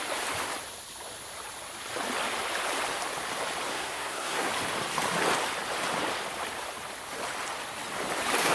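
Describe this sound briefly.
Colouring strokes on paper: a colouring tool's tip scratching and swishing across the page in repeated swells of strokes, with a few light clicks.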